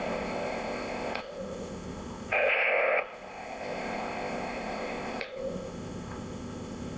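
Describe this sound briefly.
RadioShack scanner receiving a weak, very scratchy two-way radio transmission.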